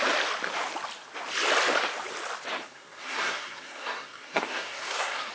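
Small lake waves lapping and washing on a black volcanic-sand shore, swelling and falling about once a second. A couple of sharper knocks come near the end.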